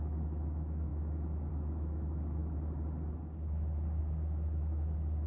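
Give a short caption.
Steady cabin noise of a Boeing 737 airliner in flight: a strong low hum under an even hiss.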